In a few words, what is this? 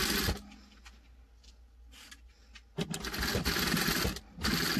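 sewing machine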